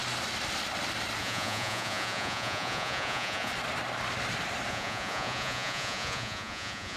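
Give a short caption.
Renault Duster 4WD's engine revving up and down as the car skids and drifts on wet mud, over a steady rushing noise.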